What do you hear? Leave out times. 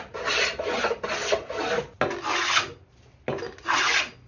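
Hand tool strokes scraping along the edge of a wooden panel. A few separate strokes come first.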